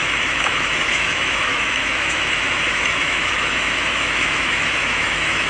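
Steady hiss from the soundtrack of a dark night-time clip, with a few faint ticks.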